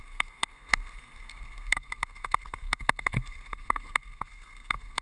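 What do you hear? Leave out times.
Mountain bike rattling and clattering at speed down a rough dirt trail: a dense, irregular run of clicks and knocks over a low rumble of tyres and wind.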